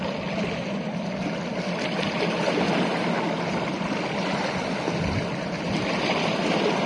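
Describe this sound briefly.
Jetfoil 'Rainbow Jet' (a Kawasaki-built Boeing 929) running, a steady hum under the rush and splash of water, with the hiss of the water swelling several times.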